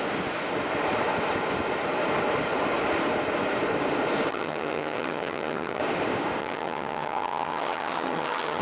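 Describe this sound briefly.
Passenger train running at speed, heard from an open coach window: a steady rush of wind and wheels on rail.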